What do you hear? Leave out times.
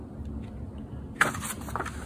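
Paper pages of a large book being handled and turned.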